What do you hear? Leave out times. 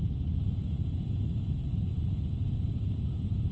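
Helicopter noise heard from inside the cabin in flight: a steady, unbroken low rumble of rotor and engine.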